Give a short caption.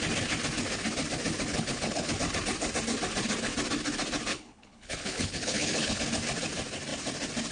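Food being grated on a metal box grater standing in a stainless-steel bowl: fast rasping strokes in several bursts.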